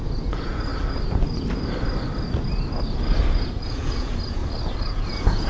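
A cricket chirping in a steady, even, high-pitched rhythm, with a few faint knocks underneath.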